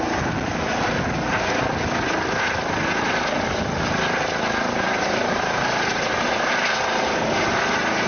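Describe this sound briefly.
Eurocopter EC135 air ambulance helicopter running at full power as it lifts off and climbs away: a steady, loud rotor and turbine noise with a held whine.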